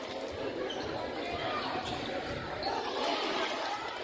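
Basketball being dribbled on a hardwood gym floor, a run of low bounces under steady crowd chatter in a large echoing gym.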